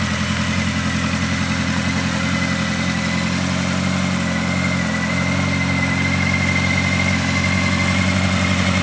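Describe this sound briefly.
Honda CB1100EX air-cooled inline-four idling steadily through its exhaust.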